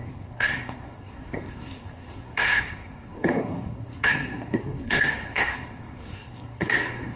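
Fencing blades clashing and tapping together: about a dozen sharp metallic clicks with a short ring, at irregular intervals, coming faster near the end.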